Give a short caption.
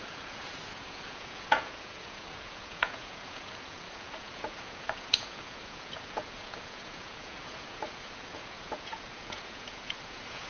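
Scattered light metallic clicks and taps as the points cover is fitted onto the cylinder head of a 1980 Honda ATC 110 and its screws are set in place by hand, over a steady faint hiss.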